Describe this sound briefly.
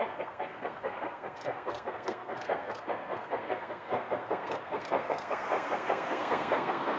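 East Broad Top #16, a narrow-gauge steam locomotive, working a passenger train with a fast, even rhythmic beat.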